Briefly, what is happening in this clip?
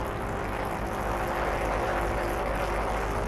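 Sport motorcycle engine running at a steady road speed, its pitch drifting slowly up and down, over a strong low rumble and a rushing noise of wind and road.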